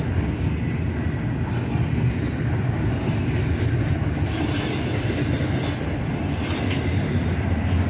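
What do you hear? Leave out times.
Double-stack intermodal container well cars rolling past: a steady rumble and clatter of steel wheels on the rails.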